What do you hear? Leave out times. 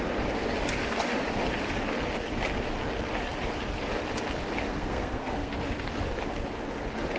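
Steady rumbling noise of a vehicle riding an off-road trail, with scattered faint clicks and knocks.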